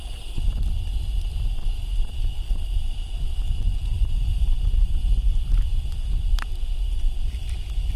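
Wind buffeting the microphone in an uneven low rumble, over a faint steady high tone, with one sharp click about six seconds in.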